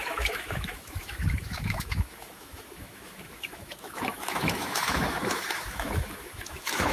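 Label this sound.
water waves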